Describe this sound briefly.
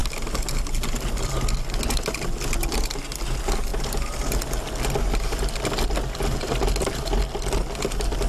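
Powered wheelchair driving over a rough dirt path: a steady low motor hum with constant rattling and knocking as it jolts over the bumpy ground.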